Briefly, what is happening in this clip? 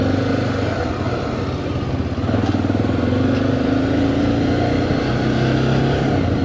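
Motorcycle engine running at low speed, its pitch rising and falling gently as it speeds up and slows, with a few short sharp clicks.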